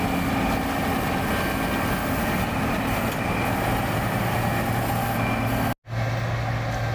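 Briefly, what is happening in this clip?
New Holland 8070 combine harvester running steadily as it cuts rice: a continuous engine drone with a low hum.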